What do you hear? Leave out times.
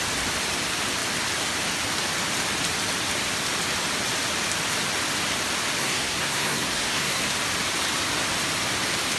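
Heavy rain falling steadily on paving, lawn and leaves: a dense, even hiss that holds at one level throughout.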